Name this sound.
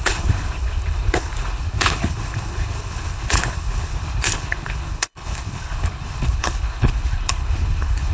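machete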